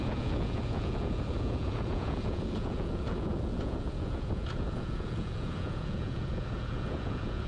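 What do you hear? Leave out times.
Sport motorcycle engine running at cruising speed with steady wind rush over the microphone.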